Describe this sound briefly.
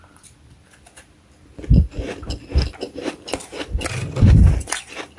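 Freezer frost being crunched between the teeth and scraped up by hand, many short crisp crunches with brief pauses and a few dull thumps among them.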